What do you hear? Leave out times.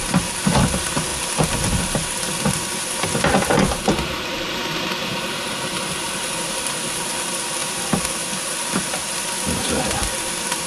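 Hand-cranked can opener working around a can lid.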